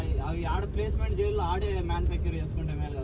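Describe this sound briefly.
A voice, with some long wavering held notes, over the steady low drone of a truck's engine and road noise inside the cab while driving.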